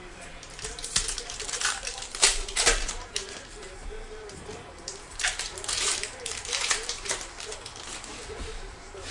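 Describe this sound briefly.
Foil trading-card pack wrappers being torn open and crinkled by hand, with cards riffled and handled between tears, in repeated short bursts of crinkling and rustling.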